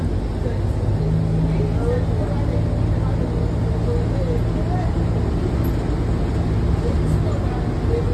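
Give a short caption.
Cabin noise of a New Flyer Xcelsior XDE40 diesel-electric hybrid bus under way: steady drivetrain and road noise.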